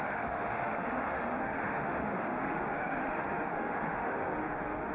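Boeing 747-8 jetliner taking off, its four GEnx turbofan engines at takeoff thrust: a loud, steady jet rush with no change in pitch.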